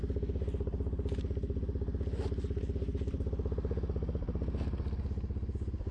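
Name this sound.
ATV engine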